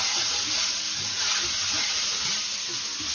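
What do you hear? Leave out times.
Boneless chicken sizzling in hot ghee in a metal karahi while a metal spoon stirs and scrapes it around the pan, the bhuna stage of frying with ground spices.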